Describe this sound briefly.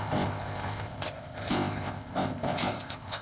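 Tractor diesel engine running steadily at low revs with a tipping trolley raised.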